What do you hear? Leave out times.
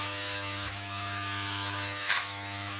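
Corded electric hair clippers buzzing steadily while cutting hair, with a hiss that swells each time the blades pass through the hair. A few sharp clicks along the way.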